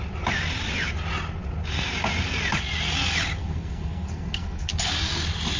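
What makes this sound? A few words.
cordless screwdriver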